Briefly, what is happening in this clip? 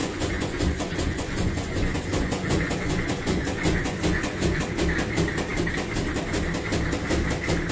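Panasonic NA-F65G7 top-loading washing machine running with a fast, even rattle over a steady hum. This is the abnormal noise that marks a fault in the machine.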